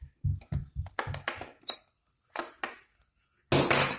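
Handling noise: a quick, irregular run of light clicks and knocks, then two single taps and a sharper knock near the end.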